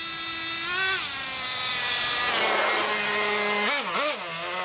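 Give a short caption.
Nitro-powered Traxxas Jato RC truck's small glow engine screaming at high revs, rising and falling in pitch as it accelerates and brakes.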